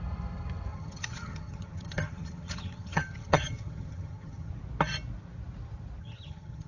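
Cleaver chopping garlic on a thick round wooden chopping board: a handful of irregular, spaced-out sharp knocks, the loudest a little under three and a half seconds in, over a low steady rumble.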